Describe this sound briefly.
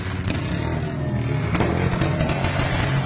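A vehicle engine running steadily under the din of an outdoor crowd, with a few sharp cracks.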